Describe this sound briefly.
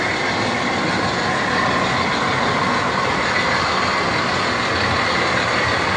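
Model trains running on a model railway layout: a steady hum from the small locomotive motors and the rattle of wheels on the rails.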